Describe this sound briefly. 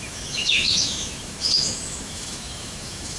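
Woodland songbirds singing.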